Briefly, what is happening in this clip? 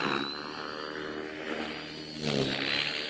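Align T-Rex 550E electric RC helicopter in aerobatic flight: its rotor blades chop and swish in quick, repeated surges as it flips and pitches, over a steady high-pitched whine from the brushless motor and gears.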